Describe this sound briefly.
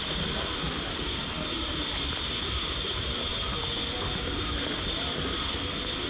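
Steady outdoor background hiss with a constant high-pitched ringing band over it, unchanging throughout, with a few faint ticks.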